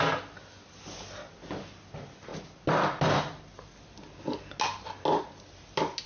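Soap-making utensils clattering on a kitchen counter: a metal spoon and tools knocking against cups and the worktop in a string of separate knocks. The two loudest come about a third of half a second in and about two and a half seconds in, followed by several lighter clicks.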